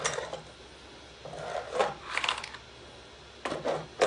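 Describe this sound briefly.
3D-printed plastic storage drawer on the side of a 3D printer being slid in and out.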